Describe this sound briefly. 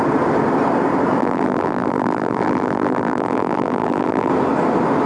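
Steady cabin noise of a jet airliner in flight, heard from a window seat inside the cabin: a constant, even roar with a faint hum running through it.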